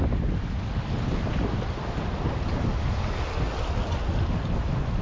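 Wind buffeting the microphone over small waves washing and splashing against the rocks of a granite jetty, a steady rushing noise without a break.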